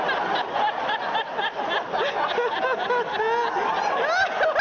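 Audience laughing and chuckling, in quick repeated bursts that swell about four seconds in.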